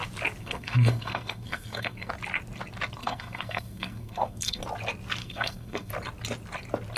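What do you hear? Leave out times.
Close-miked chewing of a whole spicy braised octopus leg.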